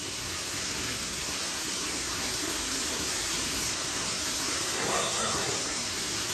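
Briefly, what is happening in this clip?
Steady rushing noise, like wind or running water, filling a mock glacier ice tunnel.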